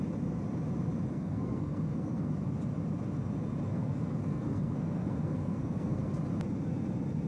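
Steady drone of an aircraft's engines heard inside the cabin of a surveillance plane in flight.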